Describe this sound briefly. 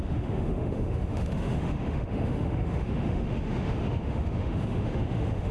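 Loud, steady wind buffeting on the microphone of a pole-held action camera as a skier runs fast down a powder slope, a low rumble with the hiss of the skis through the snow mixed in.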